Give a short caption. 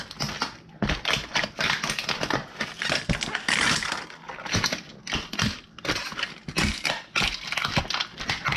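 An old plastic radio being crushed under stomping La Sportiva hiking boots: rapid, repeated cracking and snapping of its plastic casing and internal parts, mixed with the thuds of the boot soles.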